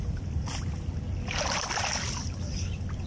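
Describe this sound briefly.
A hooked barracuda splashing at the surface in shallow water as it is reeled in to shore. The splashes come several times in short bursts.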